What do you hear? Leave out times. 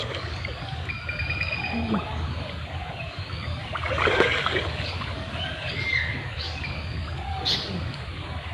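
Water splashing and sloshing in about seven separate bursts as a person wades through shallow pond water, with faint bird chirps between them.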